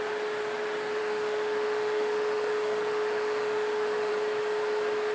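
ProTeam backpack vacuum cleaner running at full speed: a steady motor whine with one held tone over a rush of air, measuring about 81 dB at the wearer's ear.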